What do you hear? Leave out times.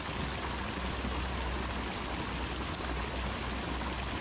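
Water gushing from four pipes and splashing onto a small homemade water turbine and the muddy ground: a steady, even rushing with a low rumble underneath.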